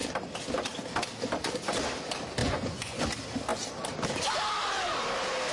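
Table tennis rally: the celluloid ball clicks sharply off the bats and the table in quick alternation for about four and a half seconds. Then crowd applause swells as the point ends.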